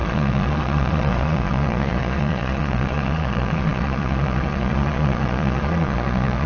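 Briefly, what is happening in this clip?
Strong wind in a snowstorm, rumbling on the phone's microphone, over a steady noise of road traffic.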